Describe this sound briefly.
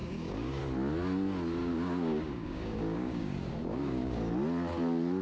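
Yamaha dirt bike engine heard from the rider's seat while riding on dirt, its pitch rising and falling over and over as the throttle is worked and the gears change, with wind noise over it.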